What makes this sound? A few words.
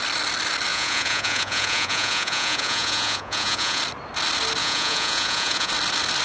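rasping noise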